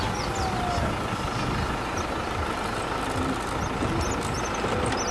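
Steady rumble and wind noise from a slowly moving vehicle, with many short, high-pitched bird chirps over it.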